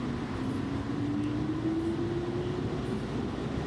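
Electric commuter train running, heard from inside the carriage: a steady rumble with a whine that rises smoothly in pitch.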